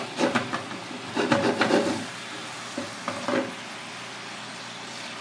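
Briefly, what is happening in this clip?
Mahi mahi fillets sizzling in a pan of bubbling dark glaze, with chopsticks knocking and scraping against the pan as the fillets are turned and lifted.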